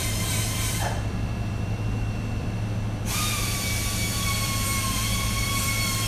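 Auto-shop workshop noise: a steady low machine hum, and the high hissing whine of an air tool. The whine runs for about a second, stops, then starts again about three seconds in and holds, its pitch sinking slightly.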